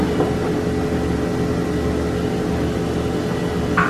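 Steady low background hum with a faint constant tone, and one brief soft sound about four seconds in.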